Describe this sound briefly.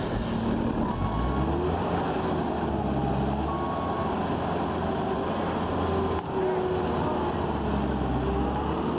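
New Holland L225 skid steer's diesel engine running under load as it works a tree stump, its pitch rising and falling.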